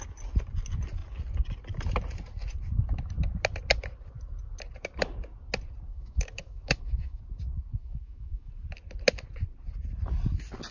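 Wind rumbling on the microphone, with scattered sharp clicks and taps and a couple of louder knocks, about three and a half seconds in and near the end.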